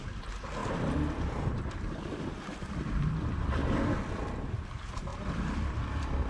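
Wind buffeting the microphone in gusts over the wash of sea waves around a small boat on open water.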